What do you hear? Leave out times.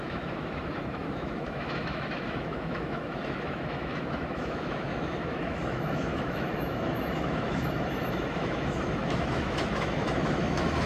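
New York City Subway R211T train arriving at a station, growing steadily louder as it comes in, its wheels clacking over the rail joints.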